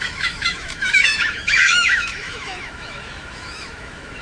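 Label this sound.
birds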